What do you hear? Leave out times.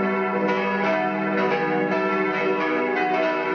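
Four swinging church bells ringing together in a partial peal: three bronze bells cast by Czudnochowsky in 1950 (e', f♯', g♯') and one cast by Kortler in 1907 (b'). Their strikes fall in an irregular, overlapping pattern over a steady low hum.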